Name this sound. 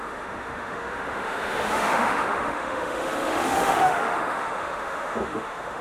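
wind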